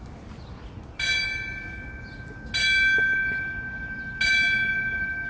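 A bell struck three times, about a second and a half apart, each stroke ringing on and fading, tolled for departed firefighters at a fire department memorial service.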